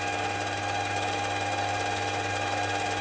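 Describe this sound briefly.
7x14 mini lathe running, with a steady whine from its motor and gear drive over a low mains hum.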